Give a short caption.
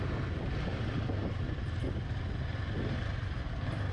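Yamaha R15 V3 motorcycle's single-cylinder engine running steadily at low speed while the bike rides over a rough dirt-and-stone track.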